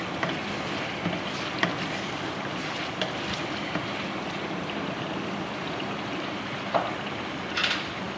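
Chicken pieces sizzling steadily in hot oil in a non-stick karahi while being stirred with a slotted wooden spatula, which gives a few short knocks against the pan, the clearest about seven and eight seconds in.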